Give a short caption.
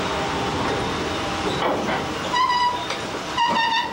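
Narrow-gauge peat railway diesel locomotive running.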